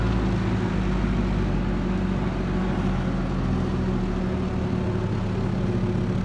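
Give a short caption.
Diesel engine of a Dieci telehandler running steadily while its boom works.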